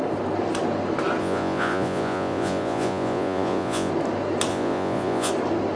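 Kitchen scissors snipping food into small pieces: a handful of sharp, irregularly spaced clicks as the blades close.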